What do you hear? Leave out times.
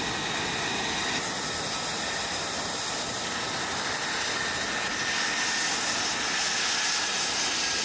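F-35B Lightning II jet engines (Pratt & Whitney F135 turbofans) running on a ship's flight deck: a loud, steady whine of several high tones over a rushing roar.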